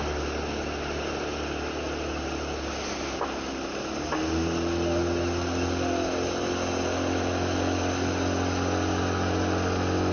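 Small motorboat's outboard engine running steadily out on the water, its note growing a little louder and fuller about four and a half seconds in. Two faint clicks near the start.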